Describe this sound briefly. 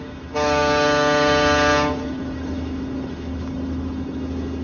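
A boat's horn gives two long blasts.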